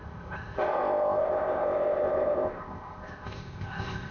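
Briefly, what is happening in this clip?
Amtrak Auto Train's GE Genesis P42 diesel locomotive approaching and passing.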